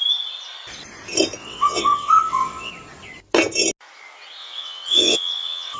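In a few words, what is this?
birdsong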